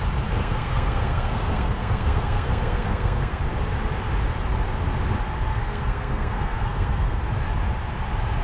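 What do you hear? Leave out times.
Wind rushing over the microphone of a camera on a road bike moving at speed, a loud steady low rumble.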